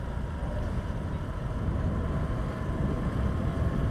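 Motorcycle riding at a steady speed: an even engine drone with a low rumble of wind and road noise and a faint steady whine, no sudden changes.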